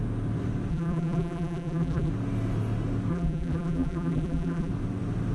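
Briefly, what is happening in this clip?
Excavator's diesel engine running steadily, heard from inside the operator's cab.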